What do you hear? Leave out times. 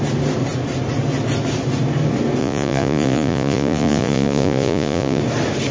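Wax crayon scribbling on a paper coloring page: a faint run of scratchy strokes over a low steady hum.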